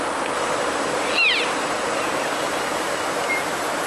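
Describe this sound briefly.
Rocky Mountain elk cows calling to each other.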